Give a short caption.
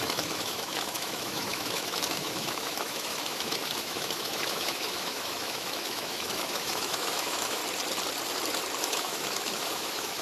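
Torrential rain pouring down, a steady dense hiss with many close drop impacts, heard from under a pergola.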